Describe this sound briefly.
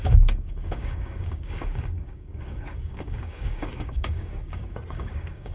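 Scattered metallic clicks, clinks and rattles of a pop-up truck camper's metal roof frame and latches being handled.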